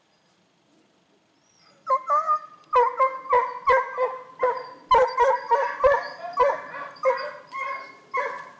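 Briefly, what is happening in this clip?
Hunting dog giving tongue on a scent trail.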